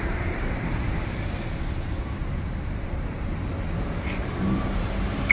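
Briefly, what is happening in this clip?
Steady low outdoor rumble of distant road traffic around an airport access road, with no single vehicle standing out.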